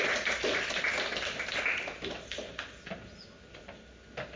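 Audience applause, dense at first, dying away about two seconds in to a few last scattered claps.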